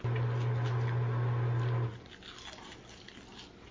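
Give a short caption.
Food being chewed and crunched in the mouth.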